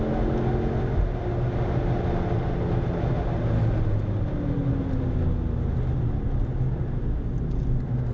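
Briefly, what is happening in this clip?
Ford Focus ST engine heard from inside the cabin, driven hard on track.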